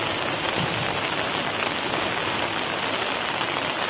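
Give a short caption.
Rough sea waves breaking and washing over a rocky shore in rain.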